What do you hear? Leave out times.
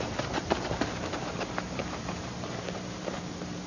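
Running footsteps on pavement: irregular quick slaps and clicks, over a steady low hum.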